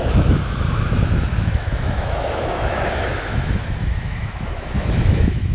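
Small waves breaking and washing up the sand, with wind buffeting the microphone in an uneven low rumble.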